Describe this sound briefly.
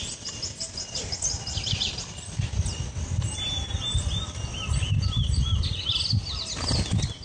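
Small songbirds chirping with short, high notes.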